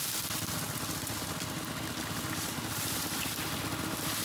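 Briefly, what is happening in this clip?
Dry brush branches crackling and scraping as they are dragged off a brush pile in repeated rustling rushes. Under them, an engine runs with a steady drone.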